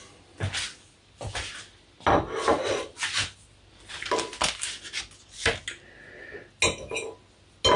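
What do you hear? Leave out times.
A metal fork and a ceramic plate clinking and scraping in scattered short knocks, with the plate set down on a wooden counter.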